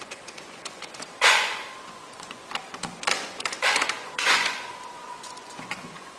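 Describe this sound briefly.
Light clicks and taps of hands and parts being handled on an opened Samsung NP300E laptop.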